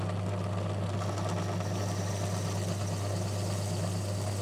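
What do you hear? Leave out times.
Drill press motor running with a steady hum as a twist bit bores into a wooden block, with short crackles as the bit cuts.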